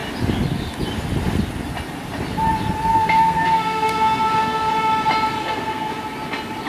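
Express passenger coaches rumbling and clattering past over the rail joints. About two and a half seconds in, a train horn sounds one long steady blast of several tones, lasting about four and a half seconds.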